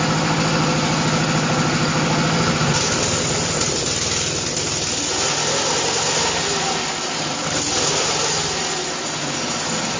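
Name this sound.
small engine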